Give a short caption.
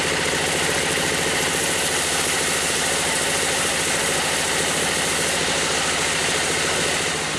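Sawmill bandsaw running steadily, a continuous machine drone with a high hiss.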